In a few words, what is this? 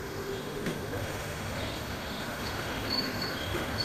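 room tone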